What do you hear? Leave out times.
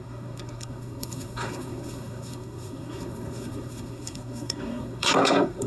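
Small screwdriver working the screws out of a steel muzzleloader lock plate, with a few sharp metallic clicks and clinks.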